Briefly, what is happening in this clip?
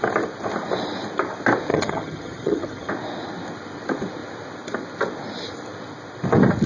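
Irregular light clicks and knocks of hands handling batteries and wires on a desk.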